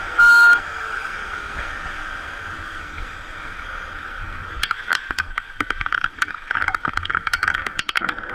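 A short, loud toot of a car horn, then a steady hiss of a bicycle riding on wet pavement in the rain. From about four and a half seconds in, a run of irregular sharp clicks and knocks joins the hiss.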